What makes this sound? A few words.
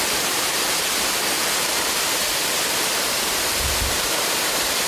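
waterfall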